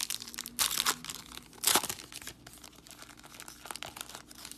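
Foil wrapper of a Panini Prizm trading-card pack being torn open and crinkled, with the loudest rips about one and two seconds in.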